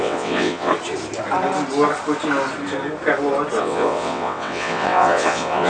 Smells like the 90's Restaurant Michaela, known for its meat jelly.
Bratislava, Slovakia, 17 August 2013